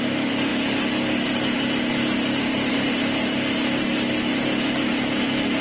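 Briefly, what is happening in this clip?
A steady low hum with a constant level throughout.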